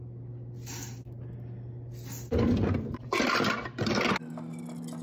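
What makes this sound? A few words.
pouring water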